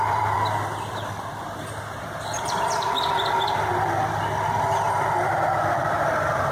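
A troop of howler monkeys howling: a long, low rolling roar that ebbs between about one and two and a half seconds in, then builds again.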